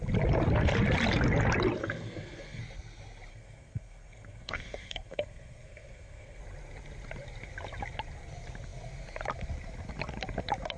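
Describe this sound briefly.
Underwater scuba breathing.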